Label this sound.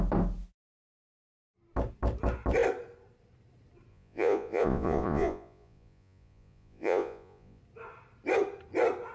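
dog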